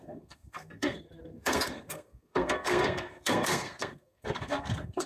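A stainless-steel faceplate being handled and pushed onto the mounting studs of a metal ATM cabinet: a series of irregular metal scrapes and knocks, loudest through the middle.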